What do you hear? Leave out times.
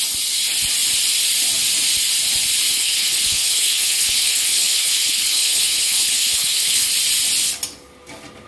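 Pressure cooker letting off steam.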